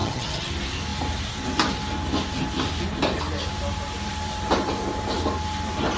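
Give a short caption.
Commercial kitchen noise: a steady low hum with a thin constant tone over it, scattered clatter and knocks of pans and utensils, and indistinct voices in the background.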